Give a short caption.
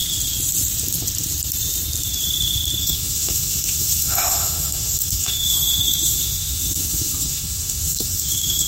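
Wood campfire burning quietly.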